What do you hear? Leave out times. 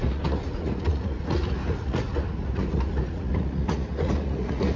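A 1947 ALCO S2 diesel locomotive and its passenger cars rolling past, with rapid clicks of wheels over rail joints over a low engine rumble.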